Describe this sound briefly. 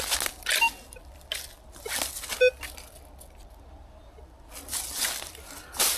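Footsteps crunching through dry fallen leaves, with a metal detector giving scattered short low beeps as its coil sweeps over iron junk in the ground.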